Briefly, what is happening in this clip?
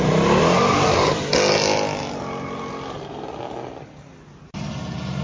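Classic Mopar car engines accelerating away, the engine note climbing in pitch as each car revs up through the gears.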